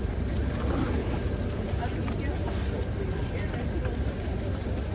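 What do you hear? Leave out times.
Coach bus idling with a steady low rumble, under indistinct talking of people.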